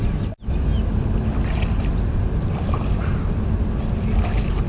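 Steady low rumble of wind on the microphone outdoors, cut by a brief dropout about half a second in, with a few faint distant sounds over it.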